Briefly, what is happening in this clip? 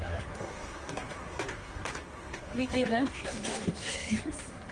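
Crackling and rustling of footsteps through dry grass and brush.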